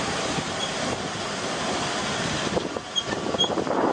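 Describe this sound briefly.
Hired local truck climbing a rough mountain road: steady engine and road noise.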